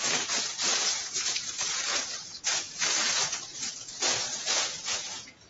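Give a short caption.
Leaves and twigs of dried birch branches rustling and crackling as gloved hands strip the leaves off the stems, in many quick scratchy strokes.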